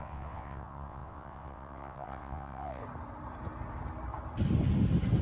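Low rumble of wind on a phone microphone, with a faint distant voice. About four seconds in, the wind noise turns much louder and gusty.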